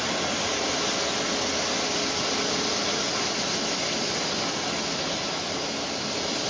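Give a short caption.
Boeing 737 MAX 8's CFM LEAP-1B turbofan engines running at taxi power as the airliner rolls in to its stand: a steady, loud jet rush with a thin high whine.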